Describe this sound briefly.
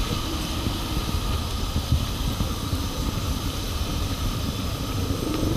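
Steady hiss of heavy rain falling on pavement, puddles and trees.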